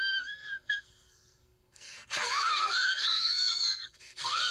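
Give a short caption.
A high-pitched, wavering squeal in five bursts, its pitch wobbling up and down, with short silences between.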